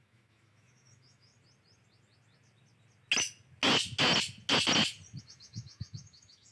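Male black francolin calling: four loud notes in quick succession about three seconds in, trailing off into a few fainter notes. Small birds chirp faintly and rapidly in the background.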